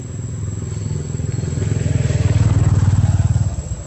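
A motor vehicle's engine passing close by, its low, evenly pulsing drone growing louder to a peak about three seconds in, then dropping away.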